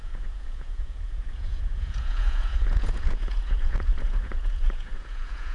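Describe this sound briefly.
Wind buffeting the microphone as a steady low rumble, over shallow surf water sloshing, which swells into louder splashing a few times.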